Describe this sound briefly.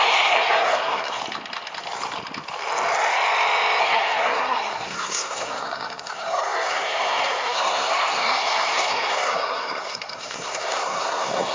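Simulated truck-engine sound from the small onboard speaker of a 1/18 scale RC rock crawler, mixed with the whine of its small electric drive motor and gears.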